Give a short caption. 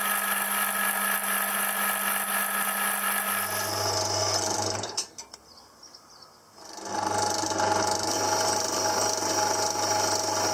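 Horizontal metal-cutting bandsaw running and cutting through mild steel box-section tube: steady motor hum and blade whine whose pitch changes from one cut to the next.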